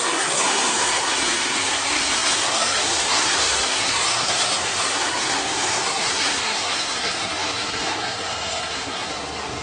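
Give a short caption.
Steady mechanical rumble of dirt-track modified race cars running slowly under a caution flag, heard from across the track.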